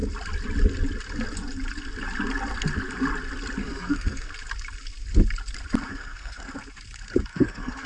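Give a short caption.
Underwater sound from a camera below the surface: a muffled low rumble of moving water, full of irregular crackles, clicks and bubbling.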